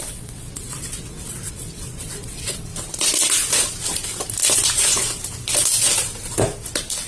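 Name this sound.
slime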